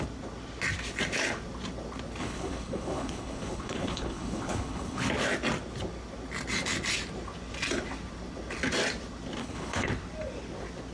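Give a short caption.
Kitchen knife slicing vegetables on a cutting board: separate cutting strokes and knocks of the blade against the board, a dozen or so at irregular intervals.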